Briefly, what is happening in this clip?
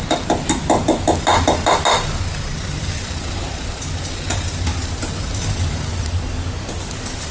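Light metallic taps and clicks as a small aluminum bottle-bottom alcohol stove is tipped and shaken over a can bottom to drain its leftover fuel.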